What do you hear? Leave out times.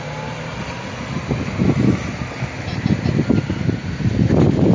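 Street traffic.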